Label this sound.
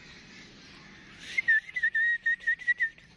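whistle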